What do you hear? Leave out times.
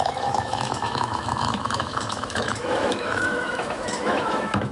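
Water poured into a glass measuring jug over dried flower buds.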